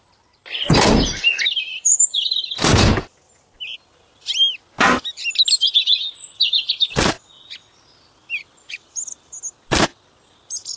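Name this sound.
toy objects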